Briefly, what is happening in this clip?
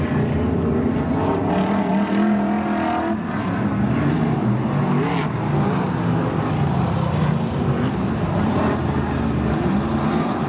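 Several BriSCA F1 stock cars' V8 engines running hard as they lap the track, a loud, continuous mix of engines whose pitch rises and falls as the cars accelerate and pass.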